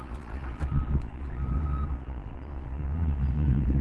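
A vehicle's reversing alarm beeping three times, evenly spaced under a second apart, over a steady low rumble. A sharp knock sounds about a second in.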